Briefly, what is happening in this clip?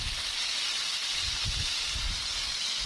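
Marinated chicken pieces frying in hot oil on a large tawa griddle over a log fire: a steady, dense sizzle that grows louder as more pieces go onto the pan.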